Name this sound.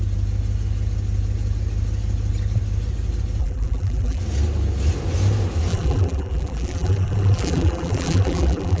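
van engine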